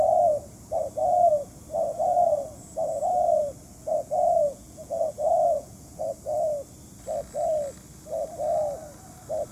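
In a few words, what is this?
dove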